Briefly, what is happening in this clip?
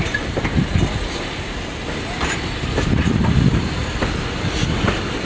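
Heritage wooden passenger carriages rolling slowly past close by: a steady rumble from the wheels, with frequent irregular clicks and clacks as they run over the rail joints.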